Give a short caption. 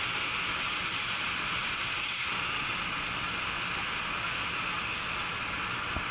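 Fire hose spraying water onto a burning city bus, a steady hiss of spray and steam.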